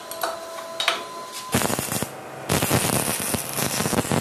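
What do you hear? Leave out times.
Workshop handling sounds: metal clicks and clinks as a roller chain is worked onto a motorcycle engine's drive sprocket, broken by several stretches of steady hiss-like noise.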